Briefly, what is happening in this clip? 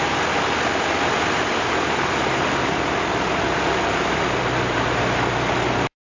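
Rotax 912 ULS engine of a Sting light-sport airplane running on the ground with its propeller turning, mixed with a heavy rush of propeller wind over the microphone.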